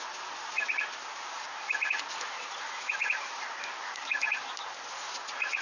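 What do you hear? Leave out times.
A bird calling over and over.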